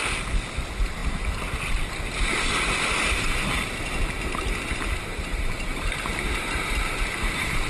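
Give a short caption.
Small waves washing in the shallows with wind buffeting the microphone.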